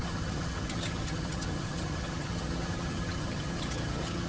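Steady low electrical hum on the recording, with a few faint clicks scattered through it.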